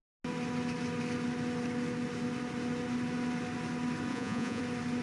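A forage harvester chopping maize and a Fendt tractor running alongside it with a silage trailer. The machines give a steady, even drone with a constant hum held throughout.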